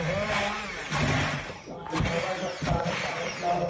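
Hand-held stick blender running in a pan of tomato pasta sauce, pureeing it, in several bursts with short breaks between them.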